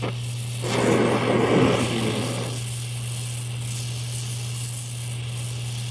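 Oxy-acetylene welding torch flame hissing steadily while it melts a puddle on thin steel during fusion welding. A louder, lower sound joins for about two seconds near the start.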